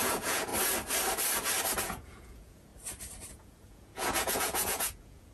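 Paintbrush scrubbing oil paint onto a stretched canvas in quick, short strokes: a run of about two seconds, a faint brief touch about three seconds in, then another run about a second long.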